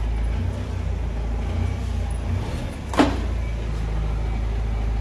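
A steady low hum runs throughout, with a single sharp metallic clank about three seconds in as the old engine, hanging from its hoist chain, is worked out of the snowcat's engine bay.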